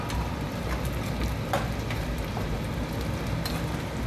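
Chopped onions and bell pepper frying in a granite-coated kadai, stirred with a steel ladle that clinks against the pan about three times, over a steady low rumble.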